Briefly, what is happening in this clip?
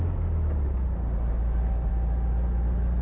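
1954 Volkswagen Beetle's 36 hp air-cooled flat-four engine running under way.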